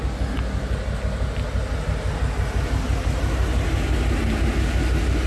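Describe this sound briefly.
The pickup's 350 cubic-inch (5.7 L) throttle-body fuel-injected V8 idling steadily with an even low rumble.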